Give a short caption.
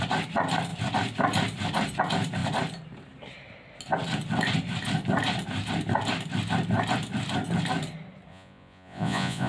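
Stone roller grinding coriander leaves and salt into a paste on a flat sil grinding stone, stone rasping on stone in quick back-and-forth strokes.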